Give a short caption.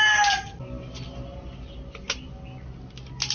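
Sharp metallic clicks and clinks of a wrench working the connecting-rod cap bolts on a bare Suzuki K6A engine block, scattered irregularly throughout.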